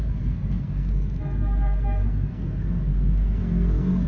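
Steady rumble of road traffic, with a vehicle horn sounding once for about a second in the middle.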